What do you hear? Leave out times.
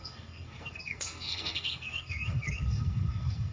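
Small birds chirping and calling.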